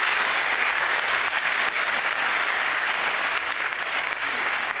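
Audience applauding: many hands clapping together, starting all at once and holding steady.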